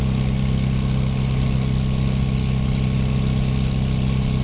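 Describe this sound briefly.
Polski Fiat 126p's two-cylinder 650 engine running steadily at motorway cruising speed, heard loud from inside the small cabin, with its exhaust silencer failed.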